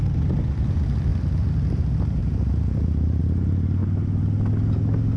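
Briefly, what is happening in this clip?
Harley-Davidson touring motorcycle's V-twin engine running while riding, heard from the rider's seat with steady wind noise on the microphone.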